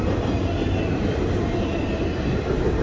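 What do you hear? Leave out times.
Canadian National double-stack intermodal freight train passing close by.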